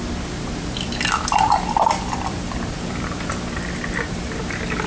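A thick, grainy meal-replacement shake poured from a pitcher into a ceramic mug, with a brief splashing glug about one to one and a half seconds in, over a faint steady hum.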